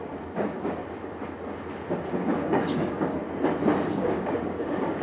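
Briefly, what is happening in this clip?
Meitetsu 6500 series electric train running, heard from inside the car.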